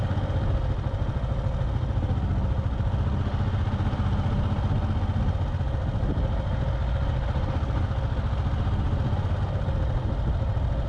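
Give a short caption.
Motorbike engine running at a steady cruise while riding, under a low rumble of wind and road noise.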